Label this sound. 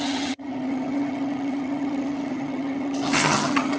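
computer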